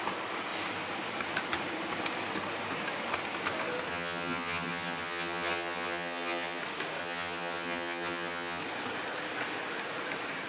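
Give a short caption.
Model train running along its track, heard from the car that carries the camera.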